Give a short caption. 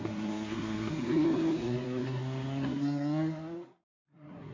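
Porsche 911's flat-six accelerating away.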